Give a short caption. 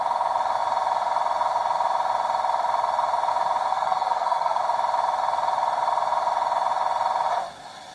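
Class 91 electric locomotive's auxiliary compressor, a recording played back through a model locomotive's DCC sound decoder speaker.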